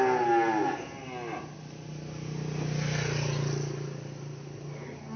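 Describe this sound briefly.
Cream French-breed calves mooing.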